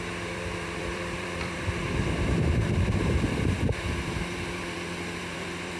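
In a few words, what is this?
hum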